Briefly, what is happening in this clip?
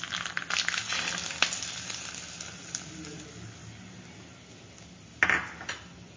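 Hot oil tempering of mustard seeds, dried red chilli and curry leaves sizzling and crackling in a small steel pan.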